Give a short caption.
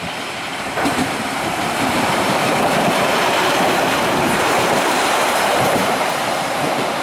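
AN-8800 single-car diesel railcar running past close by.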